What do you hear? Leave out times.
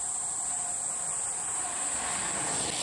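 Steady, high-pitched insect chorus.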